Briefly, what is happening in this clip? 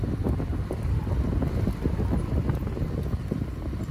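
Wind buffeting the microphone: a loud, uneven low rumble with scattered faint knocks.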